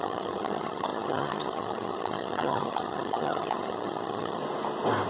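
A person eating chicken wings and fried rice close to the microphone: chewing, with about ten small sharp clicks and taps scattered through, most of them in the middle.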